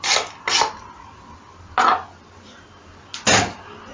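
Kitchen knife scraping chopped onion off a wooden cutting board into a metal tray, two quick swipes, then two sharp knocks as the board and knife are set down, the second and loudest about three and a half seconds in.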